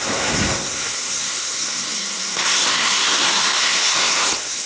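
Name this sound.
welder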